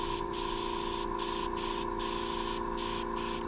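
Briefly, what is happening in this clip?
Airbrush spraying paint with a hiss of air that starts and stops as the trigger is worked.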